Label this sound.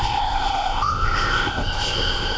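police siren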